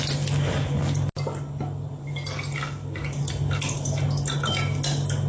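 An orange half squished on a ceramic citrus reamer, then fresh orange juice dripping and trickling through a mesh strainer into a glass, with a steady low hum underneath.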